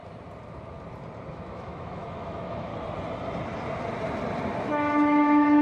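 WAP-4 electric locomotive approaching and passing, the rumble of its wheels on the rails growing steadily louder; about four and a half seconds in its horn sounds one long, steady, loud blast.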